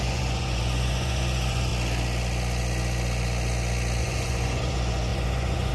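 Longtail boat's engine running at a steady idle, an even low hum.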